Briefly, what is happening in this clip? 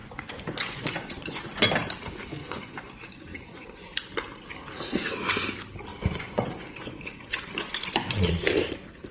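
Eating sounds: spoons and chopsticks clinking irregularly against bowls and a pot, with wet slurping of kimchi stew between the clinks.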